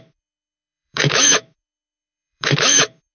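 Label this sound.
camera shutter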